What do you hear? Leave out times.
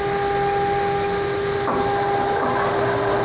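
The spindle of an all-in-one gantry wood-processing machine runs with a steady whine while boring 10 mm-deep holes in a wooden panel.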